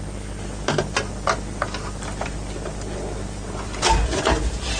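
Metal screening can being worked loose on a video recorder's chassis: a few light clicks, then two louder knocks about four seconds in.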